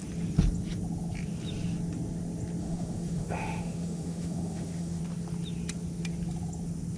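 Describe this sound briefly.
Steady low hum of a bass boat's bow-mounted electric trolling motor.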